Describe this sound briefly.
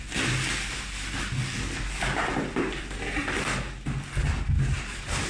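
Clear plastic wrap being pulled, torn and crumpled off a cardboard box by hand: irregular crinkling and rustling in uneven bursts.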